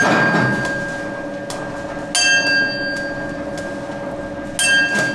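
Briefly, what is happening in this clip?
Candy rope sizer running with a steady hum as hard-candy rope feeds through its rollers.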